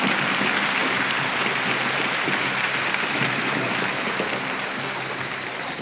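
Audience applause, a dense steady patter that slowly fades.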